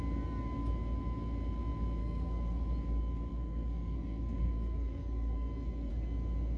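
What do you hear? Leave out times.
Airliner engine noise heard inside the cabin during the climb after takeoff: a steady low rumble with a constant high-pitched whine over it.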